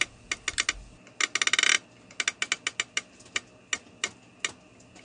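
Singer buttonholer attachment's adjusting knob being turned by hand, its gear mechanism driving the cloth clamp with a run of irregular sharp clicks. There is a quick flurry of clicks about a second in, then sparser clicks that thin out near the end.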